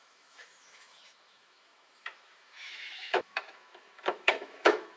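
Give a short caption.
Hard plastic parts of a sewing machine being handled: the spool holder and spool pin click and knock a handful of times.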